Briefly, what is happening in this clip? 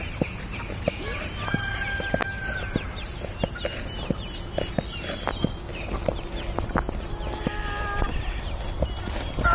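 Chickens clucking near a coop.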